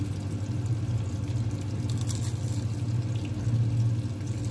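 A brief crisp crunch about two seconds in as a fried tuna spring roll is bitten, over a steady rushing hum that runs underneath.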